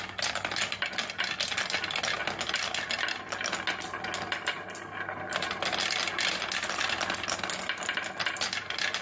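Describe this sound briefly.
Marbles rolling and clattering down a toy marble-run track: a dense, continuous rattle of rapid small clicks, with a few brief lulls.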